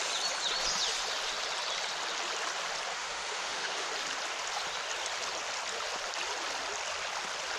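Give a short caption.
Steady rush of river water flowing over a rippled, shallow stretch around the canoe.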